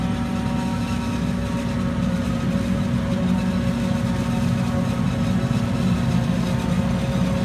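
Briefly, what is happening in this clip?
Forage harvester chopping standing corn for silage, with a tractor pulling the silage wagon alongside.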